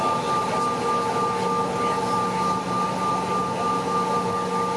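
Cabin noise of a Mitsubishi CRJ-900's rear-mounted GE CF34 turbofan engines running at low taxi thrust. It is a steady rumble with several steady whining tones held over it.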